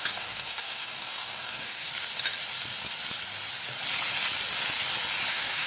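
Freshly added chopped onions sizzling in hot oil in a kadhai, stirred with a wooden spatula, with a few light taps early on. The sizzle grows louder about three and a half seconds in.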